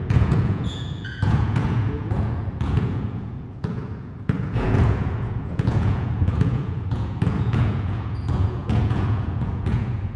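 Several basketballs bouncing on a gym floor, many irregular overlapping thuds. A couple of brief high squeaks come about half a second in and again near the end.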